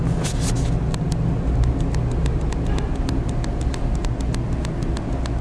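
Steady low rumble of room background noise with a faint steady hum, and many light clicks, roughly three to five a second.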